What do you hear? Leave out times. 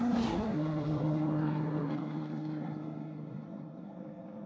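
A car's engine driving past.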